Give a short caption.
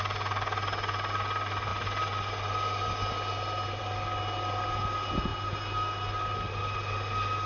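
Aérospatiale SA 342 Gazelle helicopter running as it sets down and sits on the apron: a steady turbine whine and rotor noise with high steady tones.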